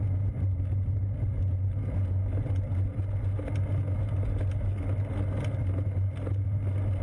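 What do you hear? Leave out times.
Steady, loud low rumble of wind buffeting and road vibration picked up through a seat-post-mounted GoPro Hero 2 on a moving bicycle.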